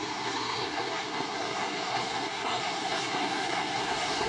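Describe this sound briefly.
A field of 410 sprint cars racing on a dirt oval, their 410-cubic-inch V8s running at high revs as one dense engine noise. It swells and fades as the pack goes round.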